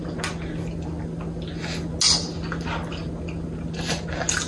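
Soft chewing and mouth sounds of a person eating, with a few sharp clicks, the loudest about two seconds in, over a steady low hum.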